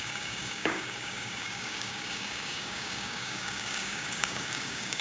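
Chopped onions sizzling faintly in oil in a pot, with a few small pops and crackles. There is a light knock about a second in.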